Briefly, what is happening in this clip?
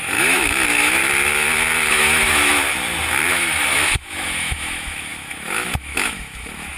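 Motocross bike engine revving hard and falling off again and again as the rider accelerates, shifts and brakes around the track, with a few sharp knocks from the bike over the bumps.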